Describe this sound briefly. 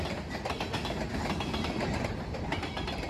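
Freight cars of a Canadian Pacific mixed freight train rolling past at speed, a steady rumble with wheels clacking over the rail joints.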